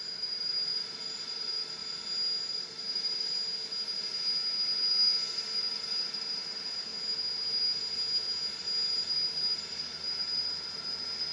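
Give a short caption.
Aérospatiale Alouette III helicopter running on the ground, its turbine making a loud, steady high-pitched whine over a rushing noise.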